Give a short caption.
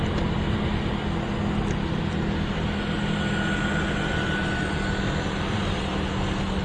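Motorcycle engine running steadily with a constant low hum while riding in city traffic, with wind and road noise on the microphone.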